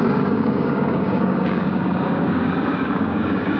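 Helicopter flying overhead: a loud, steady drone of engine and rotor with several even tones held throughout.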